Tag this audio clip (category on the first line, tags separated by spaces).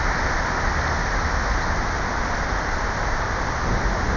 Soundscapes > Nature
alice-holt-forest phenological-recording raspberry-pi meadow natural-soundscape soundscape nature field-recording